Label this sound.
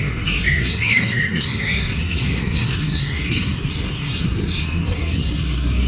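cling film, birds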